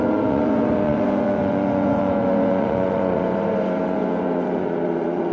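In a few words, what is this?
tornado siren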